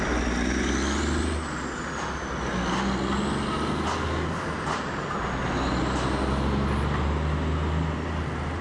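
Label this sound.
street traffic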